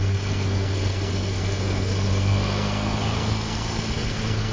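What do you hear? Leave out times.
Honda CB1000R's inline-four engine, close-miked on the bike while riding: it pulls away through the gears.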